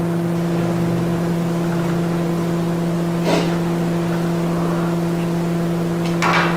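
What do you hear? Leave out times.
A steady electrical hum with several overtones, broken by a few brief, soft knocks or rustles.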